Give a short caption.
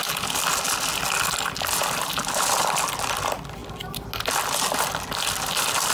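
Hands stirring and sifting a heap of folded paper lucky stars, plastic dice and small plastic and foam toys: continuous crinkling and rustling with many small clicks and rattles.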